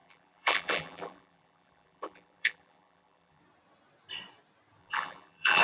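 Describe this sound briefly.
Scattered clicks and knocks with silence between.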